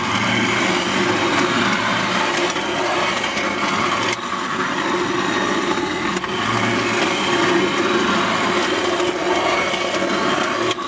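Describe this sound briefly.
Tin-plate clockwork toy circuit running: the wind-up motor whirring and the toy train and car rattling along their tracks on the lithographed tin tray, a steady buzz that starts just after the car is set down.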